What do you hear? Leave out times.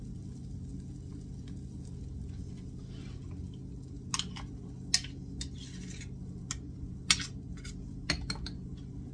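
Metal spoon and spatula clinking against the batter bowl and the nonstick frying pan: a scattering of sharp, separate clinks and taps, over a steady low hum.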